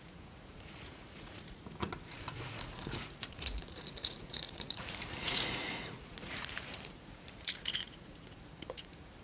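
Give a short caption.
Light handling sounds from a precision screwdriver and small parts on an opened Nintendo Switch's circuit board: scattered faint clicks and short scrapes.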